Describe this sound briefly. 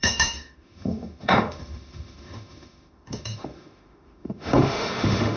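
A stainless fine-mesh sieve and a metal scoop knocking and clinking against a glass mixing bowl: about half a dozen separate clinks.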